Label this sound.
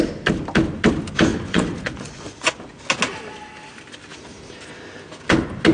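ratchet wrench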